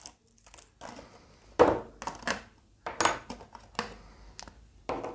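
Small hard parts of a model car kit clicking and clattering by hand as they are unpacked on a table: a string of irregular sharp clicks and short rattles.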